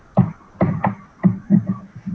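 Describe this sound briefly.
A run of irregular light knocks and taps.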